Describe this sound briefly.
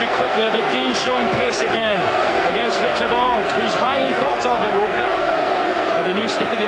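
Football stadium crowd: a steady din of many voices shouting and calling together.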